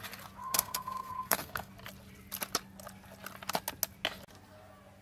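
Hands rubbing salt into raw fish in a plastic basin: irregular wet crackling and clicking of salt grains and fish skin under the palm, which stops about four seconds in.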